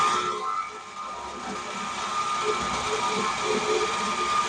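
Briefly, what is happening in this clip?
Battery-powered cutting tool running while it cuts through a truck's exhaust pipe from underneath.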